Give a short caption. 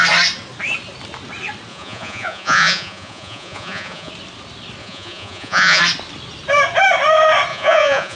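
Farmyard fowl calling.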